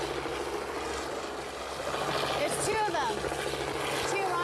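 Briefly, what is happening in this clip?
Open safari vehicle's engine running steadily as it drives along a dirt track.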